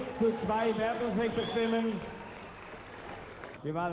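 Audience applauding in a large hall, with a man's voice over the loudspeakers during the first couple of seconds. The applause dies away toward the end.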